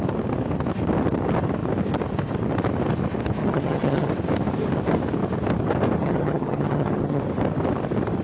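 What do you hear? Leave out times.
Steady rush of wind buffeting the microphone, a constant low rumble with no clear rhythm or tone.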